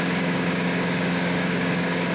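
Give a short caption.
Diamond DA20 light aircraft's piston engine and propeller droning steadily in cruise flight, a constant low hum over an even hiss of rushing air.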